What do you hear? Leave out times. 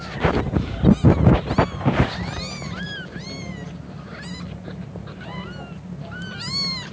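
Newborn kittens mewing: many short, high-pitched cries, one after another, each rising and falling in pitch.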